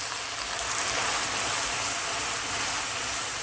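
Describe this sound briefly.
Hot water hitting melted caramelised sugar in a pan.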